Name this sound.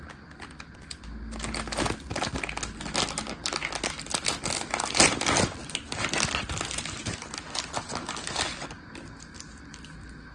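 plastic packaging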